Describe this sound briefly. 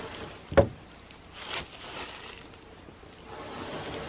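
Solar panels set down and slid onto a wooden sled frame.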